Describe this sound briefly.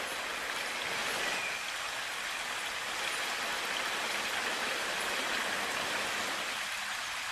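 Steady, even hiss of background noise, with no distinct animal calls or impacts.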